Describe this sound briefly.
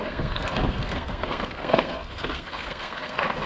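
A Fezzari La Sal Peak hardtail mountain bike rolling over sandstone slickrock, heard from the handlebar camera: tyre noise and frequent small knocks and rattles from the bike over bumps, with wind rumbling on the microphone.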